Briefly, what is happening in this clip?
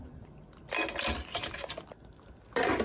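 Close-up kitchen handling sounds from preparing crab and lobster: a string of separate cracks, crunches and tearing noises.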